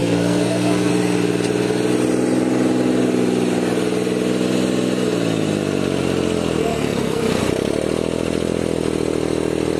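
Tractor diesel engine running under throttle: the revs hold high, sink back over a couple of seconds from about five seconds in, then rise again about seven and a half seconds in and hold.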